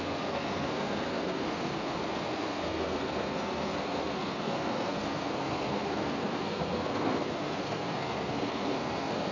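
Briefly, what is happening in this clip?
Heavy rain hitting a car's roof and windshield together with tyre hiss on the waterlogged road, heard from inside the moving car as a steady, even rush.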